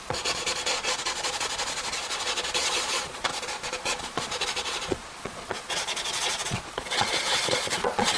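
Charcoal scratching across paper in quick back-and-forth shading strokes, in several runs with short pauses.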